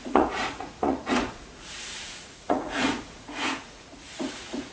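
Chalk being drawn across a blackboard: about ten short, quiet scratchy strokes with small gaps between them.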